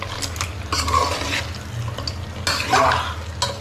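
Metal spoon stirring lobster pieces through thick masala in an aluminium kadhai, scraping and clinking against the pan at irregular moments. The loudest scrape comes near the end.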